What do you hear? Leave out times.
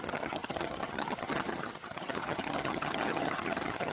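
Hail falling hard on the canvas of a fishing brolly overhead: a dense, steady rattle of countless small hits.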